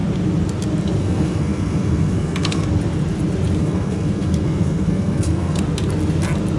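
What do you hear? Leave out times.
Steady low machine drone with a few short light clicks and taps scattered over it, a cluster of them late on, fitting a screwdriver and fingers working on a switch fitting inside the machine.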